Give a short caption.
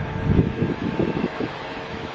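A vehicle engine running close by, with a few knocks from the camera being handled and turned.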